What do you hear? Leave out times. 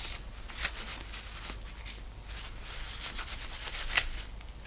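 Paper towel rubbing over a processor's metal lid in short, uneven wiping strokes, cleaning off old thermal paste.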